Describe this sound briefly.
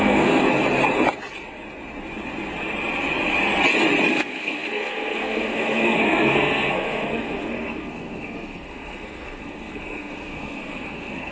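Street traffic noise, with cars going past.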